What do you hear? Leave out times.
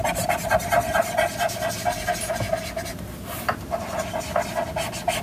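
Copic alcohol marker's brush nib rubbing over paper in faint, quick, repeated strokes, blending the ink to soften an edge.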